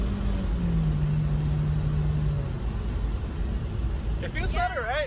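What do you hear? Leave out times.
In-cabin sound of an NB2 Mazda Miata's four-cylinder engine pulling in gear.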